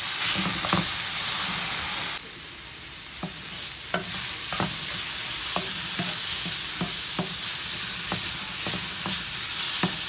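Sliced button mushrooms sizzling in a frying pan while a wooden spatula stirs them, with a short scrape or tap against the pan about once a second. The mushrooms are near the end of sautéing, their liquid nearly cooked off so they are browning. The sizzle drops suddenly about two and a half seconds in, then builds back.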